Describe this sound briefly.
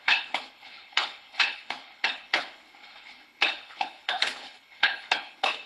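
A spatula scraping and clicking against a stainless steel kadai as it stirs coriander seeds and dried red chillies roasting in a little oil.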